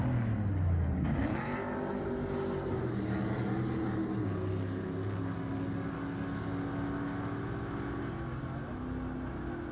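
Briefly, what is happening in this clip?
Race cars passing at speed on a street circuit.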